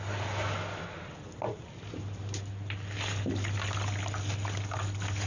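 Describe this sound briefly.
A dry lump of sand and cement mix crumbled by hand, its fine grains pouring and trickling into a plastic tub with many small gritty crackles as the lump breaks apart.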